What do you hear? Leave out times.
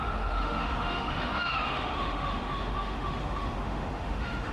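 Birds calling.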